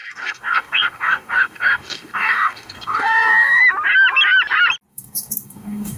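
A run of loud honking calls, about three a second, with a longer held call in the middle, stopping about four and a half seconds in.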